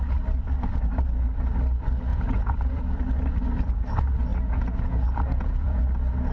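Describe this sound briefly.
Engine of an off-road side-by-side running steadily as it drives a trail, heard as a continuous low drone with small knocks and rattles.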